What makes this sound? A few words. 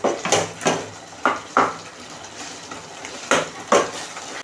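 spatula stirring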